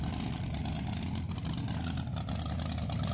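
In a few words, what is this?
car engine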